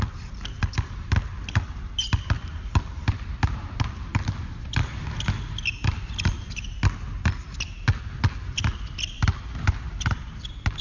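Two basketballs dribbled hard on a hardwood gym floor in a two-ball dribbling drill, a steady run of bounces about three a second.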